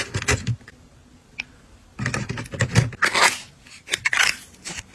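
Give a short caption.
Close-up handling of plastic skincare bottles and packaging: a busy run of clicks, taps, crinkles and tearing, with plastic rustling as packaging goes into a bag-lined bin.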